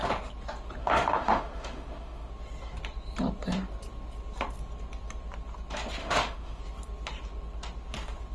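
Handling noises from unboxing a smartphone: the cardboard box lid and phone tray knocked and slid on a table, a few short knocks and scrapes, loudest about a second in and again around six seconds.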